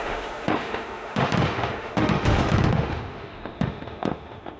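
Aerial firework shells bursting: a single bang under a second in, then a rapid cluster of loud bangs between about one and three seconds in, followed by two lighter bangs and scattered small pops.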